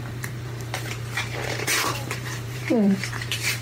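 A quiet room with a steady low hum and a few faint crinkles and clicks as a small candy wrapper is handled. A brief vocal sound comes about three seconds in.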